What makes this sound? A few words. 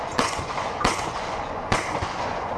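shotgun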